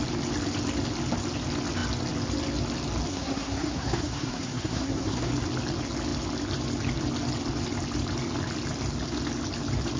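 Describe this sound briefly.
Curry chicken simmering in a pot, the gravy bubbling steadily.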